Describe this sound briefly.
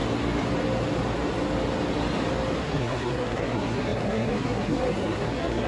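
Steady low mechanical drone with a few faint, steady hum tones running under it, unchanging throughout.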